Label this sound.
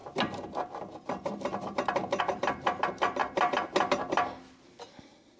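ratchet wrench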